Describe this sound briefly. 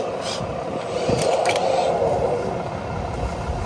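Radio-controlled model truck running: a steady whine from its motor and gears.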